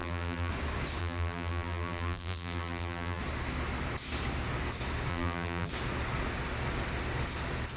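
Steady low hum and hiss of a stationary diesel passenger train idling at the platform, with a few brief dips in the noise.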